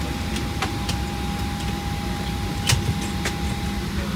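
Steady low hum of a Boeing 737-800's cabin ventilation, with a thin steady whine that fades near the end. Over it, a few sharp clicks and taps as the leather headrest and seat are handled, the loudest nearly three seconds in.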